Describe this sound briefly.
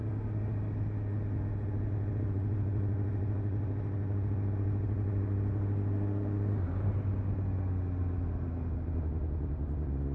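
Suzuki GSR750's inline-four engine running through a Fuel stainless slip-on exhaust with its dB-killer in, heard from on the moving bike. The engine note is steady.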